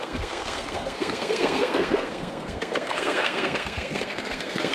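A hooked salmon thrashing and splashing in shallow water over the steady rush of a river. The loudest splashes come about two seconds in and again near the end.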